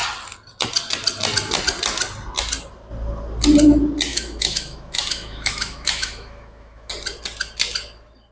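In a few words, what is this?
clicks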